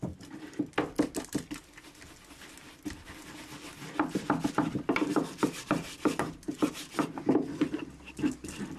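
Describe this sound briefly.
Stiff brush dabbing oil finish into the routed letters of a hardwood sign: quick, irregular taps and rubbing of bristles on wood, coming in clusters.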